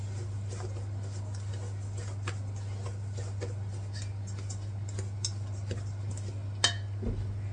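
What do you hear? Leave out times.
Metal spoon scraping and clinking against a stainless steel mixing bowl as a crumbly semolina and yogurt mixture is stirred.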